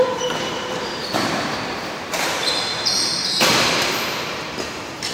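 Badminton rally in a large echoing hall: several sharp racket strikes on the shuttlecock, roughly a second apart, with shoes squeaking on the court floor.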